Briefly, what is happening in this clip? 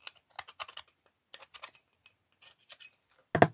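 Screwdriver blade scraping caked dirt off the metal end housings of an old Dacia alternator.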